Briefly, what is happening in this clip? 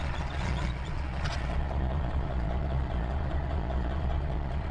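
Freightliner Classic's Detroit Diesel engine heard from inside the cab, pulling away and accelerating through the gears.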